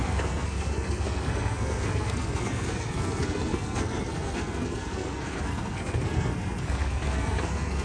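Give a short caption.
Heavy diesel earthmoving machinery running and working, a continuous deep engine rumble with dense mechanical noise.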